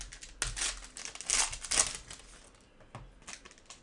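Foil trading-card pack wrapper crinkling as gloved hands tear it open, loudest in the first two seconds, then a few light clicks.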